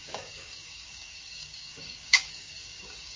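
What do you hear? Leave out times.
Low sizzle of pork cooking on a mookata grill-pan under a steady, evenly pulsing insect chorus, with a few sharp clinks of a spoon and tongs against metal bowls.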